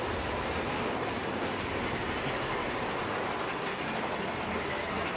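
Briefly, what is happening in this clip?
Big Thunder Mountain Railroad's mine-train roller coaster running along its track, heard from on board.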